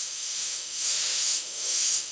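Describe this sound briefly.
Iwata Eclipse airbrush spraying paint at about 80 PSI: a steady high hiss of air that swells and eases several times as the trigger is worked through short strokes, with a faint steady hum underneath.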